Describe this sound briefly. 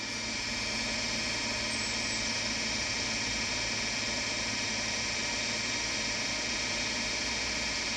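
DB Regio electric multiple unit standing at the platform, its onboard equipment giving a steady hum with several steady whine tones.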